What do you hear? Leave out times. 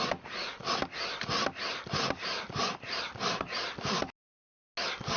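Stand-up hand pump inflating a Blackfin Model XL inflatable paddleboard.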